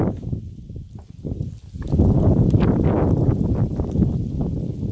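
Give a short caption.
Strong gusting wind buffeting the microphone.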